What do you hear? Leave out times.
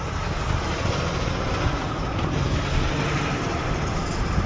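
Road traffic at an intersection, with cars running and driving past, under a low wind rumble on the microphone.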